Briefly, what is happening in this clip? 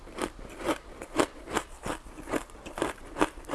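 Close-miked chewing and crunching of soft powdery ice coated in matcha powder.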